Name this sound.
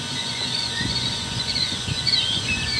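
bird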